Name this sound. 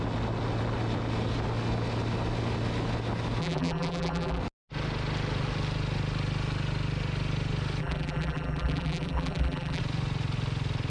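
motorcycle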